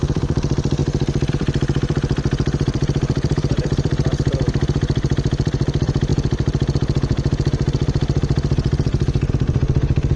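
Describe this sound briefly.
KTM 390 Duke single-cylinder engine exhausting through a LeoVince slip-on silencer. It runs unevenly.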